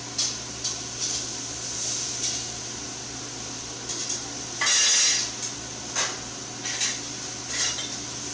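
Commercial kitchen work: metal utensils knocking and clinking against pans and a cooking surface, a scattered series of sharp knocks, over a steady hum from the ventilation hood. About five seconds in comes one loud burst of noise, about half a second long.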